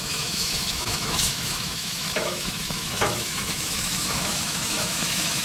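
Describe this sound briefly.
Beef short ribs sizzling steadily on the hot grates of a gas grill as they are flipped, with a few light clicks of metal tongs.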